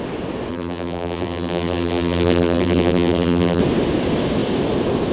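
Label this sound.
ocean surf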